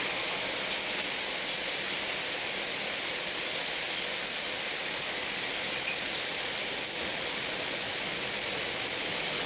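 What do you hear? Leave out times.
Steady background hiss.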